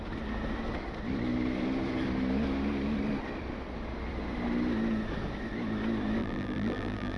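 Motorcycle engine running under way, its note rising and falling with the throttle and fading in and out a few times, over a steady rush of wind.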